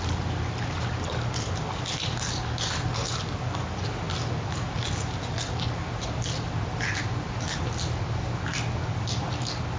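Sea otters crunching and chewing shellfish, a run of irregular sharp cracks, over a steady low hum.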